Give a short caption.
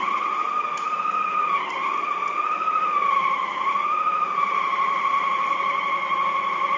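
Shark Sonic Duo hard-floor cleaner running with its polishing pad on a hardwood floor: a steady high motor whine that wavers slightly in pitch.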